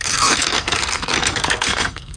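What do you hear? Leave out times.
Toy packaging being opened by hand.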